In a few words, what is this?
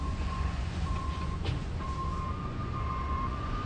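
reversing alarm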